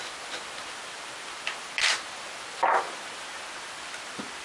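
Two sharp clacks of small metal parts knocking on a workbench about a second apart, the first the louder, with a few faint taps around them: screws and tools being handled while a model aircraft engine is taken apart.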